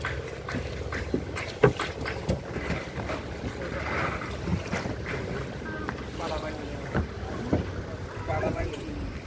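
Background chatter of people talking off-mic over a low, steady rumble, with a few sharp knocks.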